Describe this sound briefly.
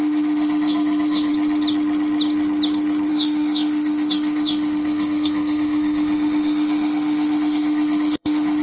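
Baby chicks peeping continuously.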